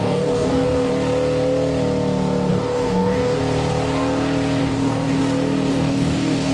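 Lifted four-cylinder pickup truck's engine held at high revs at a nearly steady pitch as the truck drives through a mud pit.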